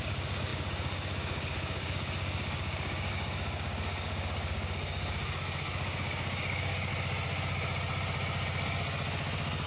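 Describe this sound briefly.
KTM Duke 125's single-cylinder four-stroke engine: a click.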